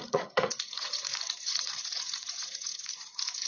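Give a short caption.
Frying in a pan on the stove: garlic and shallot pieces sizzle in hot oil, with knocks of a utensil against the pan.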